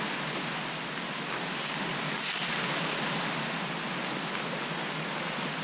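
A single short breath drawn through cupped hands, about two and a half seconds in, over a steady faint background hiss.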